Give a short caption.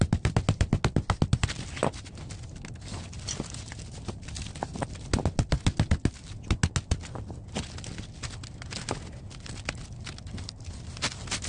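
Hammer beating the crushed aluminium fins of a scrap copper-tube radiator, knocking the fins off the tubes in several runs of quick metallic blows with pauses between.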